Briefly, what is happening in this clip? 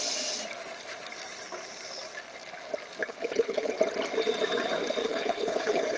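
Scuba regulator breathing underwater.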